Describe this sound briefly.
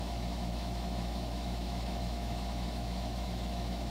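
Steady low mechanical hum of room tone, unchanging throughout, with no sudden sounds.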